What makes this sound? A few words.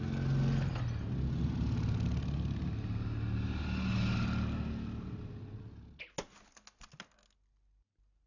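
vehicle engine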